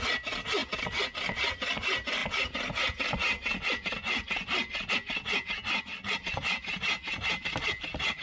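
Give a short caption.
Hand saw cutting through a dead log for firewood in fast, even back-and-forth strokes.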